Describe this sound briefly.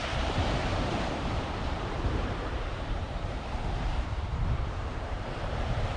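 Small ocean waves breaking and washing up a sandy shore.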